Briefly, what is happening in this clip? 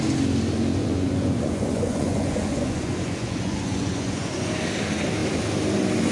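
Steady engine hum with a slightly drifting pitch, like a motor vehicle running nearby.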